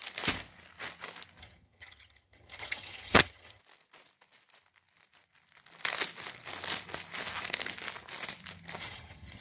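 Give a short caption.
Clear plastic shirt packaging bag crinkling as a folded checked shirt is handled and pulled out of it, in two stretches of rustling.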